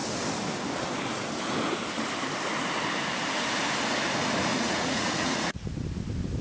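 Slushy lake water with floating ice washing against the shore ice: a steady wash of noise. Near the end it cuts abruptly to a duller, lower rumble.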